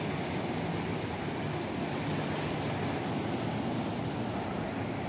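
Ocean surf: a steady rush of breaking waves, with no single crash standing out.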